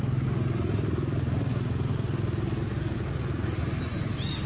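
A motor vehicle engine, likely a motorcycle, runs steadily and fades slightly toward the end. A brief high chirp sounds near the end.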